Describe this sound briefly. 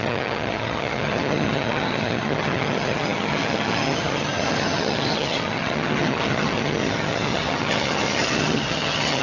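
Norfolk Southern double-stack intermodal well cars rolling past at speed, their steel wheels clacking over the rails with a continuous rolling rumble.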